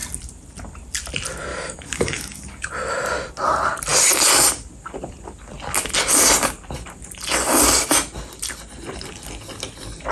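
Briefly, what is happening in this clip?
Close-miked wet mouth sounds of someone eating Korean fire noodles.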